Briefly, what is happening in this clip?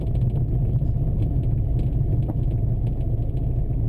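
Light single-engine propeller aircraft's engine running at low taxi power, a loud steady drone with the propeller turning.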